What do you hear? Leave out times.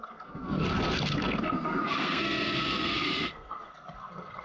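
Scuba breathing through a regulator underwater: a hiss on each inhale.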